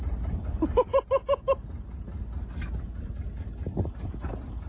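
Small fishing boat's engine running at idle, a steady low rumble. About a second in comes a quick run of five short, evenly spaced pitched notes, and a few light knocks follow later.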